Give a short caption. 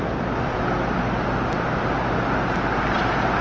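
Steady night-time city traffic noise.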